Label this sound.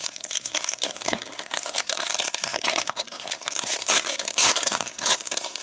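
card pack wrapper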